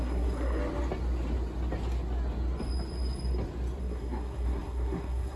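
Heritage wooden passenger coaches rolling past at low speed: a steady low rumble of wheels on rail with scattered clicks over the rail joints, and a wheel squeal that stops about a second in.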